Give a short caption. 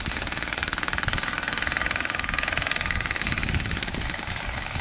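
An engine running steadily, with a fine rapid pulse, under uneven low rumbling like wind on the microphone.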